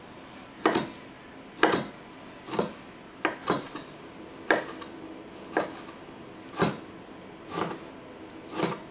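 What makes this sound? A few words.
knife chopping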